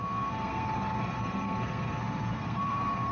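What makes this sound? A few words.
train horn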